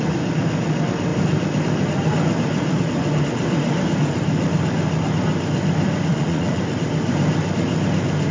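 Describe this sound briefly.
Industrial sewing machine running continuously at speed, stitching fabric tape into piping cord (dori): a steady, even mechanical whirr with a fast stitching chatter.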